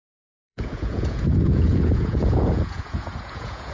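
Dead silence, then a little under a second in, wind buffeting the microphone in low gusty rumbles, strongest for a second or so before easing, over a small rocky creek running.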